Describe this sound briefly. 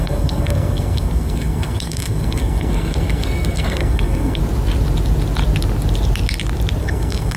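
Two kittens biting and chewing raw small fish.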